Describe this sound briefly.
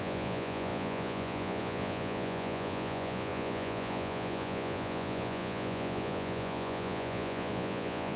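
A waterfall pouring into a plunge pool: a steady, unbroken rush of falling water.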